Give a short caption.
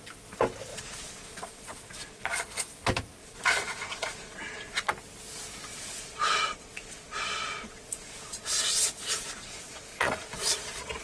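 Aluminium mess tin and cookware handled on a wooden table: cloth rubbing and rustling, a lid lifted off and set down, a metal spoon in the rice, with scattered light clinks and about five sharper knocks. A faint steady hum runs underneath.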